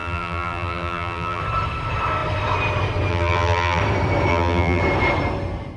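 EA-18G Growler's twin jet engines at takeoff thrust as it rolls down the runway past the listener: a steady jet noise with whining tones that slowly fall in pitch. It grows louder to a peak about four seconds in, then fades out near the end.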